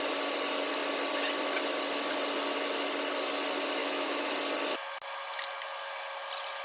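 Steady machine hum with a fixed pitch in a workshop, switching abruptly about four and a half seconds in to a quieter, higher hum with a few light metallic clicks from hand tools on the engine.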